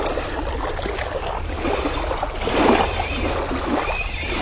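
Spinning reel cranked to bring in a hooked fish, with a few light clicks in the first second, over water lapping at the shore.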